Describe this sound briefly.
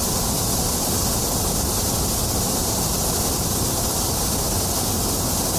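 Steady, unchanging white noise played to soothe a fussy baby: an even hiss over a low rumble, with no separate drops or other events.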